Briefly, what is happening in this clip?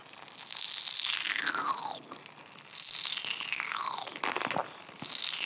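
Close-miked ASMR mouth sounds.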